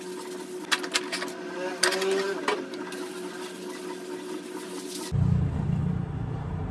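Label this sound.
burner caps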